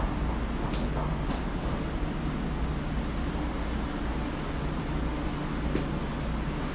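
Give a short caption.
Tokyo Metro 02 series subway train standing at the platform with a steady low electrical hum from its on-board equipment.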